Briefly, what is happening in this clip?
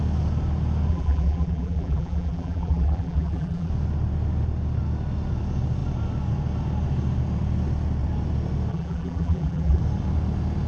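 Side-by-side UTV engine running steadily while driving, heard from the hood: a low, even drone with no clear change in pitch.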